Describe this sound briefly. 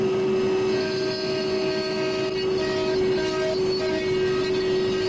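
Cordless compact router running at a steady high speed with a strong whine, swung around a circle-cutting jig to rout a round hole through plywood, with a dust extractor drawing through its hose.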